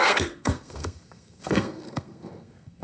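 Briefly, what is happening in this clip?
Fingerboard tricks on a tabletop obstacle: short runs of small wheels rolling and scraping, each ending in sharp wooden clacks as the deck pops and lands.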